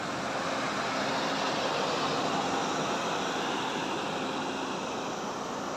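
Hyundai 210 excavator's diesel engine running steadily at a constant speed, an even mechanical noise with a low hum through it.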